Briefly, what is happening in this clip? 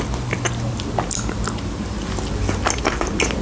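Close-miked eating: chewing of hearts in tomato sauce with mashed potato, heard as many short wet mouth clicks and smacks at irregular intervals.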